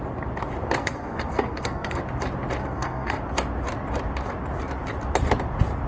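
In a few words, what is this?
ratchet wrench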